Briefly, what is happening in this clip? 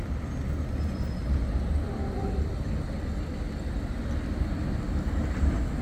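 Bombardier Flexity 2 tram rolling past at street level, a steady low rumble.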